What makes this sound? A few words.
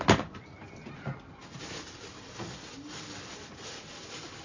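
plastic tarp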